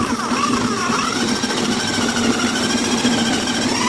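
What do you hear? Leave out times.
Electric drill spinning a homemade apple crusher, a threaded rod fitted with sharpened steel angle brackets, inside a cut-down plastic water bottle full of apples, chopping them to pulp.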